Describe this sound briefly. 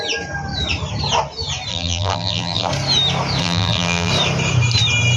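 Chickens calling: a steady stream of short, high chirps with clucking mixed in.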